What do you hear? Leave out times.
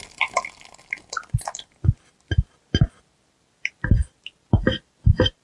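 Thick cooked red-berry compote plopping and splatting into a metal mesh sieve as it is poured from the saucepan, a dozen or so irregular wet squelches.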